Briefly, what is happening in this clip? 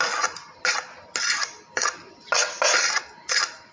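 A spoon scraping and tapping on a ceramic plate, pushing ground spice mix off it into a grinder jar.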